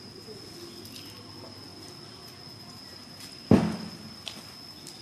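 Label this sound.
insect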